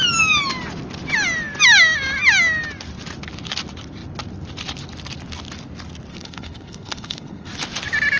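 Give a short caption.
Kea calling.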